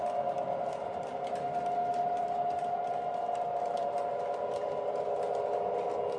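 O scale model train rolling across a trestle: a steady hum of its wheels and motor on the track, with light clicks of the wheels passing over rail joints.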